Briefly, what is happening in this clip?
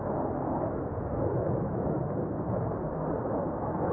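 F-4EJ Phantom's twin J79 turbojets roaring as the jet passes overhead: a loud, steady, rough rumble that holds through the whole pass.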